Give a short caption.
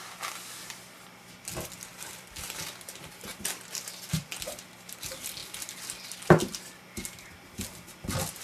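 Plastic postal mailer crinkling and rustling as it is handled and torn open by hand, with small plastic bags of screws being pulled out. A few sharp knocks stand out.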